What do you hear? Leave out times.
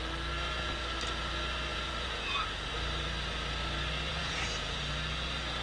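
Forklift running while being driven, a steady low motor hum that shifts in pitch a few times as it speeds up and slows.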